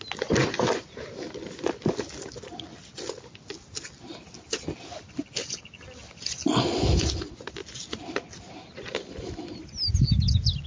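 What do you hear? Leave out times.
Hands digging into and squeezing damp, crumbly groundbait in a plastic bucket and packing it around a feeder.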